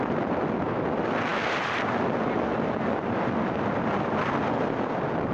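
Wind buffeting the microphone: a loud, steady rush, with a brighter gust about one and a half seconds in.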